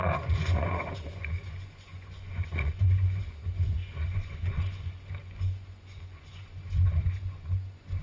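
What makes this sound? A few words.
paintball gun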